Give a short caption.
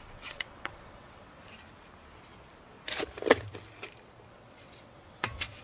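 Spade digging into garden soil and mulch.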